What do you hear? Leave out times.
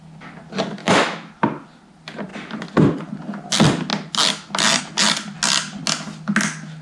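Hand ratchet wrench clicking in short bursts as fasteners are tightened.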